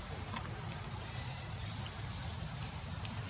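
Insects droning in one steady high-pitched tone over a low background rumble, with a faint click just under half a second in.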